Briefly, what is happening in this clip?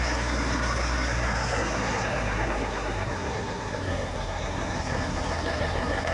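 Mercedes-Benz fire engine's diesel engine running steadily as it pumps foam, under a continuous rushing hiss from the foam jet.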